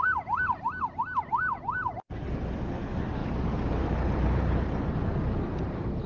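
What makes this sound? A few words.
siren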